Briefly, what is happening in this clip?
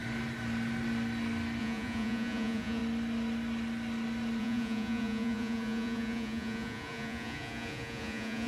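Big lifted trucks' engines held at high, steady revs during a truck tug-o-war pull.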